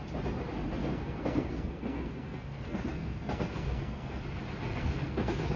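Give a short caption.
Train running along the track, heard from the front of the train: a steady rumble with wheels clicking over the rail joints.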